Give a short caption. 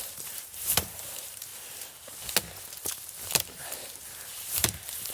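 Hand-forged single-handed bearded axe (skäggyxa) chopping into the trunk of a thin dead standing tree.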